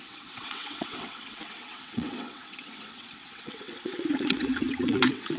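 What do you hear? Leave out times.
Underwater hockey play heard from beneath the pool's surface.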